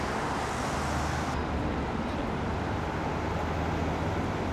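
City street traffic: steady road noise with the low hum of vehicle engines. The high hiss drops away abruptly about one and a half seconds in.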